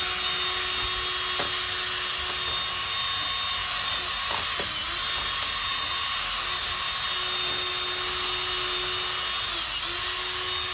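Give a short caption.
Cordless DeWalt 20V drill spinning a drill brush attachment against a wet alloy wheel. The motor runs with a steady whine over the hiss of the scrubbing bristles, and its pitch dips briefly several times as the motor slows under the brush's drag.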